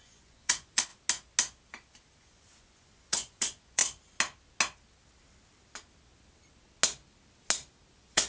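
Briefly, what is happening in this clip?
Blacksmith's hand hammer striking red-hot steel on an anvil as the bar is forged into a heart shape.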